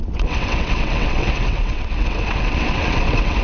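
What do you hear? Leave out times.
Steady noise inside a car driving through heavy rain: rain drumming on the roof and windscreen over a low rumble of road and engine. The higher hiss drops out briefly a few times.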